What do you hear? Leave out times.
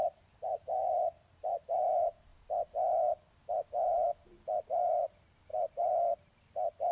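Spotted doves cooing.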